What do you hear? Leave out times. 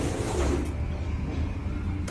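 Elevator car at work.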